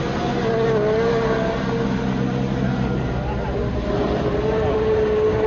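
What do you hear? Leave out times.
Rally car engine coming up the gravel stage at speed, getting louder.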